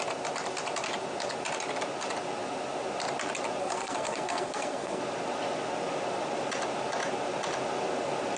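Computer keyboard being typed on slowly as a line of text is entered: uneven bursts of keystrokes, a pause about halfway through, then a few single key presses and another short burst. A steady hum runs underneath.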